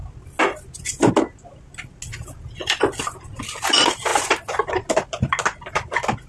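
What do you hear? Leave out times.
Wooden knocks, taps and a brief scrape as lumber pieces of a wooden rack frame are handled and set in place.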